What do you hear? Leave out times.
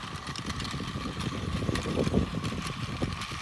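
Battery-powered Plarail toy train (Seibu 9000 series) running on plastic track: a steady motor whir with quick clicking from the wheels and track joints, and low rumbles of wind now and then.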